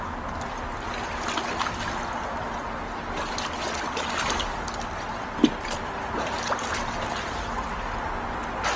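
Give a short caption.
Pool water splashing and sloshing from a swimmer's front-crawl strokes.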